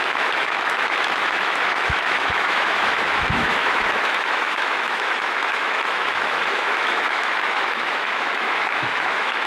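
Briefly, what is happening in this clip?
A didgeridoo drone dies away.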